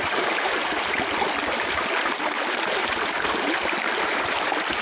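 Shallow stream flowing fast over rocks and stones: a steady rush of water.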